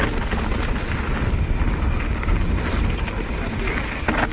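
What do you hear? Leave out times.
Mountain bike riding fast down a loose slate-gravel trail: a steady rushing noise of tyres rolling over stones and wind on the microphone, with the bike rattling.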